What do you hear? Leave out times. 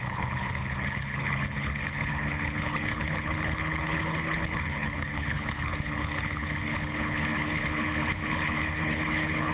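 Suzuki SV650 racing motorcycle's V-twin engine at race pace, heard from on the bike.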